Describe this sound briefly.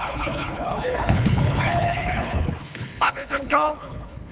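Basketball game in a large indoor hall: a basketball bouncing on the wooden court, with players' shouts and chatter and several sharp knocks, the loudest a little past the three-quarter mark.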